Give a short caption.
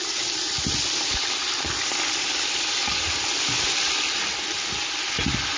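Sliced red onions frying in hot oil in a large steel pot, a loud steady sizzle as they are tipped in and stirred with a wooden spoon.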